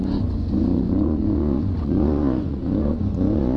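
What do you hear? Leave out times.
ATV engine revving up and down again and again as it is ridden.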